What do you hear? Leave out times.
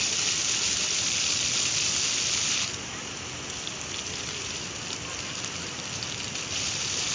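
Rows of small fountain jets spraying and splashing water, a steady hiss of falling water.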